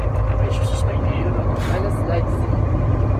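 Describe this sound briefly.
Semi-truck tractor heard from inside the cab while driving: a steady low engine and road rumble.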